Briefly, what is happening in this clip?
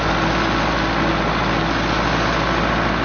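Kubota MX5400 tractor's four-cylinder diesel engine running at a steady pitch as the tractor drives with a loaded front-loader bucket of rock.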